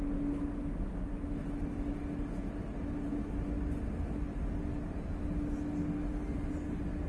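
Madrid Metro Line 2 train running through a tunnel, heard inside the carriage: a steady rumble with a steady hum that fades near the end.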